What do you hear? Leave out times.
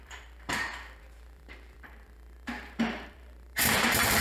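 A few separate knocks from tool handling.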